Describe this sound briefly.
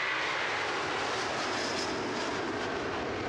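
Airbus A330 airliner's twin jet engines at takeoff power through the takeoff roll and climb-out. The sound grows steadily louder.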